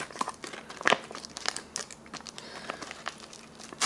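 Foil-laminate cracker pouch from a 1994 MRE crinkling as it is pulled open and the crackers are slid out, many small irregular crackles with a louder one near the end.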